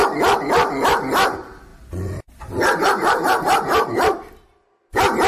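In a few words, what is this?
dog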